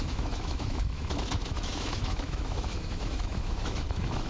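Mountain bike riding a muddy trail: a heavy wind rumble on the microphone, with the bike's clatter and knocks over rough ground.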